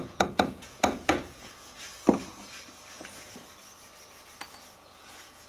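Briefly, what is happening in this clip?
Claw hammer driving nails through timber herringbone struts into the joists, in several runs of quick strikes separated by pauses.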